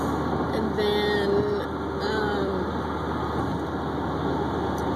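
Steady road and engine noise inside a moving car's cabin, with a woman's voice coming in briefly about one to two seconds in.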